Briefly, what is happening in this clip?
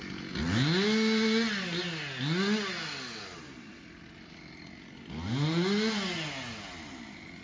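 Gasoline chainsaw cutting into a tree stump, its engine revving up and dropping back over and over.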